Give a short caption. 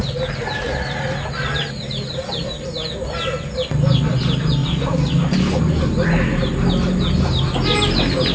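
Chickens in the background.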